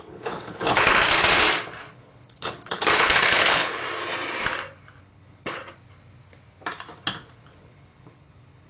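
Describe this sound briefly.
Small hand tools clattering as they are rummaged through off to the side.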